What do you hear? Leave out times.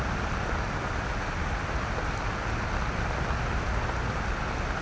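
Steady rain falling on wet paving, with a low rumble underneath.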